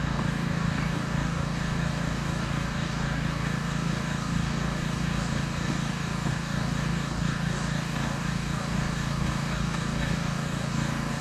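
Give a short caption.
An engine running steadily at one constant speed, an unbroken drone with no change in pitch or level.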